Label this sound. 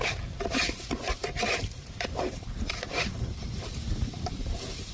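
cooking pot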